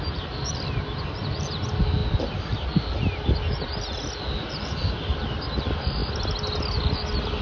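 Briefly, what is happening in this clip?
Many small birds chirping and singing over a grassy field, short repeated calls throughout, over a low, uneven rumble and a faint steady hum.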